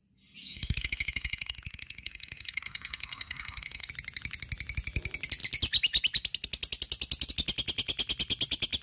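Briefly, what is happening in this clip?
Lovebird ngekek.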